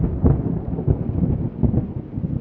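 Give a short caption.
Thunder.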